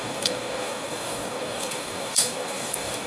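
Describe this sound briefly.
Colt M4 side-lock folding knife being snapped open and shut by hand.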